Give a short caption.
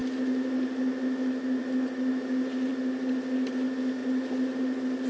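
A steady, loud machine hum holding one fixed pitch with higher overtones, unchanging throughout.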